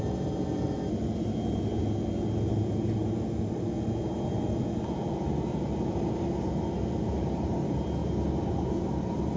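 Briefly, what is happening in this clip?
Steady running noise of an elevated metro train heard from inside the moving carriage: a continuous rumble of wheels on the rails.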